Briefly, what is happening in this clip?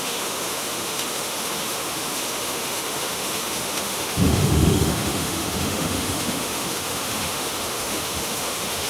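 Steady rain.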